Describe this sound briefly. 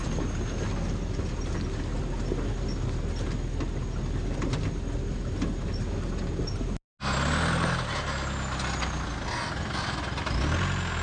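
Old open-top Mahindra jeep driving a rough trail, with a steady engine and drive rumble.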